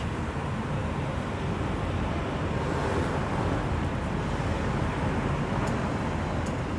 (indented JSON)
{
  "title": "Rue Maurice Fonvieille, Toulouse, France - exit",
  "date": "2022-03-18 18:00:00",
  "description": "commercial gallery exit, air conditioning, street\ncar crossing people talking\nCaptation ZOOMH4n",
  "latitude": "43.60",
  "longitude": "1.45",
  "altitude": "154",
  "timezone": "Europe/Paris"
}